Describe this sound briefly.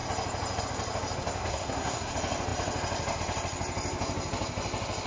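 Giant GT-190 walk-behind mower's 9 HP petrol engine running steadily as the self-propelled machine is driven along.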